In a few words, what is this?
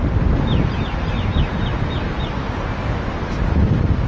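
wind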